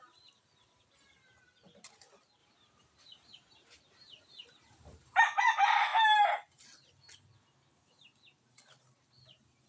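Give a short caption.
Roosters crowing and chickens clucking.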